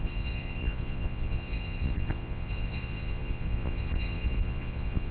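A small narrow-gauge train approaches slowly with a low rumble. A high ringing sound repeats in pairs about once a second, and there are a few sharp clicks.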